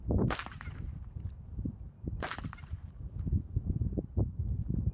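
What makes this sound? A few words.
pistol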